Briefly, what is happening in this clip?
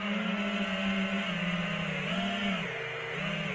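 FPV quadcopter's brushless motors and propellers buzzing, heard through the quad's own onboard camera, the pitch rising and falling over and over as the throttle changes.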